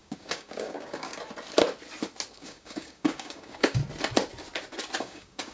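A small cardboard shipping box being handled and its flaps pulled open: irregular clicks, scrapes and rustles of cardboard, with a few louder knocks.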